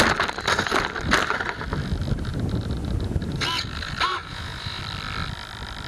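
A Bixler 2 foam RC plane bumps and skids across wet, slushy ground, heard from a camera on the plane: a handful of sharp knocks and scrapes in the first second and a half. It then comes to rest, leaving a faint steady hum with two short chirps a little past the middle.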